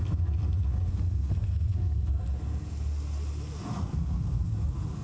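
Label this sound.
loudspeaker music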